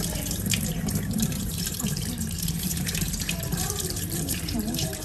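Kitchen tap running steadily into a stainless steel sink, the stream splashing over a soaked sea cucumber held in the hands as it is rinsed.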